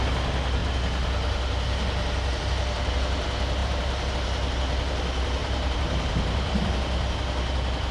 EC-1 pneumtic hammers 4
EC-1/Lodz